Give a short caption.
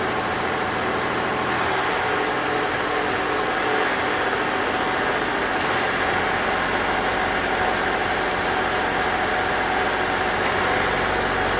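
Tier 4 diesel engine of a 4-inch gravel pump unit running at raised speed with the belt-driven pump clutched in, a quiet, steady note whose pitch shifts a few times.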